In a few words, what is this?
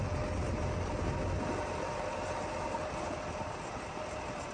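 backhoe loader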